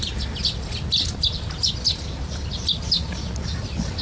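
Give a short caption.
Small birds chirping: short, sharp, high calls coming in irregular clusters.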